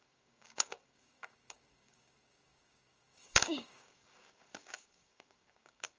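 Lego bricks clicking as they are pressed together and set down on a plastic bin lid: scattered sharp clicks, with one louder knock about three and a half seconds in.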